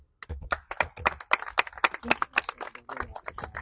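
Brief applause from a small audience: separate hand claps in an irregular patter, starting about half a second in and fading near the end.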